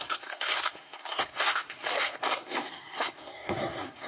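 Irregular light metallic clicks, taps and scrapes, a few per second, like handling against sheet metal.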